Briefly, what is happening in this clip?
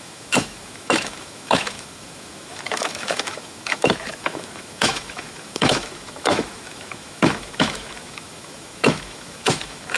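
Hatchet chopping the dead, leafless branches of a fallen tree.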